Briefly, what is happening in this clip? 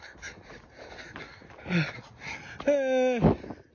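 A man's voice, breathless from a long run.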